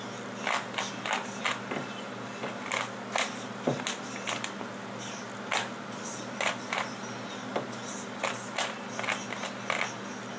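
Plastic 3x3 Rubik's Cube being turned fast by hand: a run of sharp, irregular clicks, two or three a second, as its layers snap round, over a faint steady hum.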